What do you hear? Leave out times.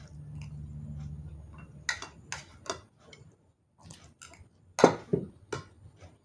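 Spoon and chopsticks clinking and scraping against a ceramic plate and a glass bowl in scattered taps, with quiet chewing in between.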